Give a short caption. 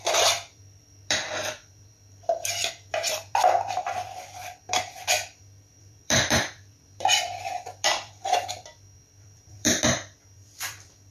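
A spoon scraping and knocking against a bowl in short, irregular strokes, mixing melted chocolate with condensed milk into a thick topping.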